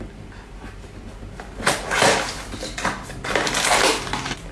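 Small cardboard gift box being torn open by hand: a sharp rip about two seconds in, then more tearing and rustling of the card near the end.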